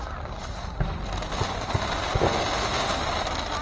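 Fireworks display: several sharp bangs and pops from launching and bursting fireworks, about half a second apart in the middle of the stretch, over steady background noise.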